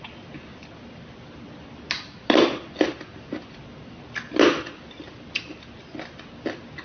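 Close-up eating sounds: chewing bakso aci, chewy tapioca balls in broth, with scattered sharp clicks and knocks from a spoon in the bowl, the two loudest about two and a half and four and a half seconds in.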